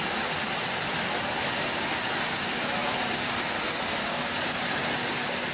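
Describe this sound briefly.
Gauge 1 live-steam model of an LSWR Adams Radial tank locomotive running on its track.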